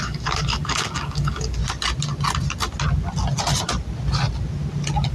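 Scissors snipping through a folded brown paper bag: a run of short, crisp cuts at an uneven pace, a few a second, thinning out near the end.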